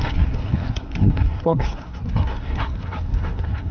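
A young Australian cattle dog panting quickly in short, breathy puffs.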